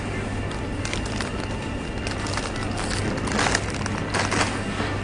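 Plastic produce bags crinkling and rustling as they are handled, in bursts that are loudest about three and a half to four and a half seconds in, over a steady low hum.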